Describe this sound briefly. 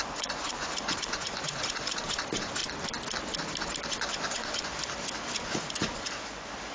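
Willcox & Gibbs chain-stitch sewing machine stitching a red strap.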